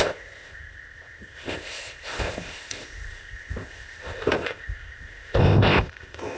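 Light metallic clicks and handling noise as a newly ringed aluminum piston is turned in the hand, with a louder half-second thump and rustle about five seconds in.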